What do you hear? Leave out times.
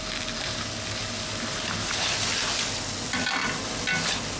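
Ham, tofu and egg sizzling in a nonstick frying pan while being stirred and broken up with chopsticks, which click sharply against the pan now and then.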